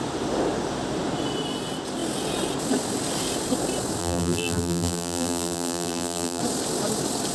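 Tap water running steadily into a wash basin while a child's mouth and face are rinsed, with a dull bump about four and a half seconds in.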